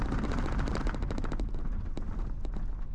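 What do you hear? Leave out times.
Camper van rolling slowly over an uneven paving-block path: a low rumble with a dense run of rapid knocks and rattles from the tyres and body.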